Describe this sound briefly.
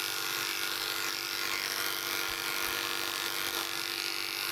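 Electric dog-grooming clippers with a 5F blade running with a steady hum as they cut through a wheaten terrier's coat on the cheek and neck.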